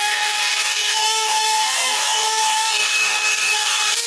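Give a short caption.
A wooden mallet rapidly tapping a glued wood patch into a slab tabletop.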